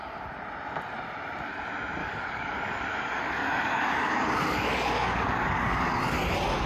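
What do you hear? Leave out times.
A vehicle driving past on the road.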